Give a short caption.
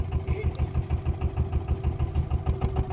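Small river boat's engine running steadily under way, with a fast, even chugging pulse and a constant hum.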